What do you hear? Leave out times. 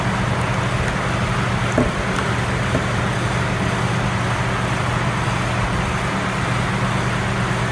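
Steady low machine hum and noise of the workshop.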